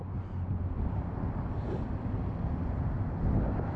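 Wind on the microphone: a steady low rumble with no distinct events.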